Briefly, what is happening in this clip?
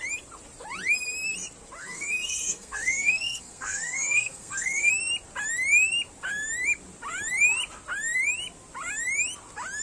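Guinea pig squealing over and over while it is held down and injected under the skin with a syringe, distress calls.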